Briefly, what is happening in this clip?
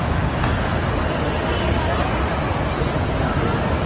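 Shopping-mall ambience: indistinct crowd chatter over a steady low rumble, with no single sound standing out.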